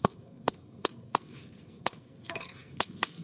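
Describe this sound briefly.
A hatchet knocking into and splitting a piece of firewood into kindling: sharp irregular knocks of steel and wood on wood.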